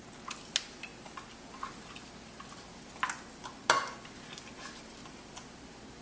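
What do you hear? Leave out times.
Sauce ingredients being tipped from measuring cups into a stainless steel pot.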